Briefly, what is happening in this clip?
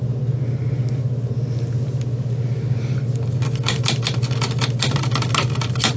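Paintbrush dabbing paint onto a small stretched canvas.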